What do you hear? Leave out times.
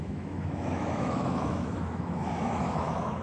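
A car driving past on the street, its tyre and engine noise swelling as it approaches and fading as it moves away.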